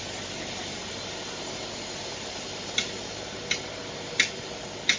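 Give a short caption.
Steady running hum of a tracked paddy-field tractor working a flooded rice field.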